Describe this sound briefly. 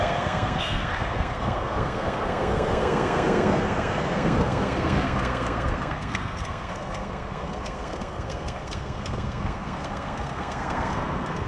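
Road traffic noise: motor vehicles passing close by in several slow swells, over a steady low rumble of wind on the microphone.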